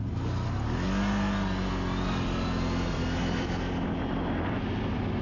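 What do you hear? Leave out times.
CFMoto 1000's engine pulling hard as the machine is driven fast over a rough trail.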